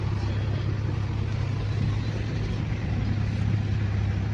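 Car engine running at low speed, heard from inside the cabin as a steady low hum while the car reverses and pulls away.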